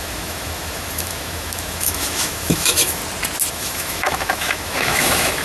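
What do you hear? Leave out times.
A few scattered light metal clicks as jewelry pliers pick up and grip small metal jump rings.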